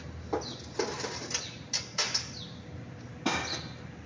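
Several sharp clicks and knocks, the loudest about three and a half seconds in, as a large plastic engine-oil jug is set against the truck engine's oil filler neck. A bird calls in short falling chirps about once a second.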